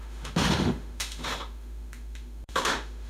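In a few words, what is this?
drill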